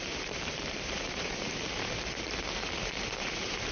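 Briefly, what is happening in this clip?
Steady rain falling on a surface, a dense patter of drops.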